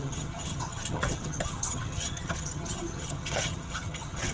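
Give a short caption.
Metal spoon spreading crushed graham cracker crumbs in a metal pan: irregular light clicks, taps and scrapes as the spoon pushes through the crumbs and touches the pan.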